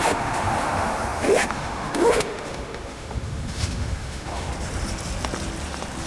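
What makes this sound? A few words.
footsteps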